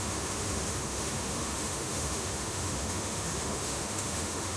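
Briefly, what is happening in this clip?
Sliced onions sizzling in oil in a wok, a steady hiss while they fry.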